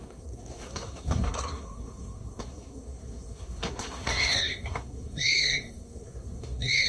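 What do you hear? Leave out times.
A bird calling.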